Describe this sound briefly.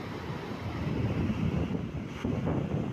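Floodwater pouring down a dam spillway: a loud, steady rush of water, with wind buffeting the microphone.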